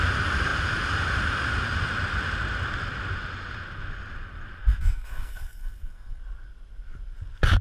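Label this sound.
wind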